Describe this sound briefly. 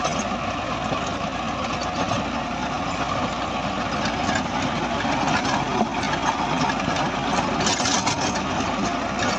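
Tractor's diesel engine running steadily under load as it drives a rotavator tilling dry soil, a dense, even machine noise.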